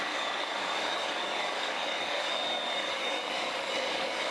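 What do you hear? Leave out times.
Electric rotary polisher with a foam pad running steadily against car paintwork: a continuous high motor whine that wavers slightly in pitch as the pad is worked along the panel. It is cutting back the raised touch-up paint in a filled key scratch.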